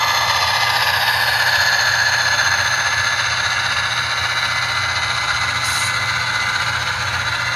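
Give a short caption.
Sound-decoder diesel engine sound of an HO-scale F40PH model running steadily at high revs in HEP mode (notch 8), played through the model's small onboard speaker, with light rattling of the model's wheels on the track. It fades slowly as the train moves along.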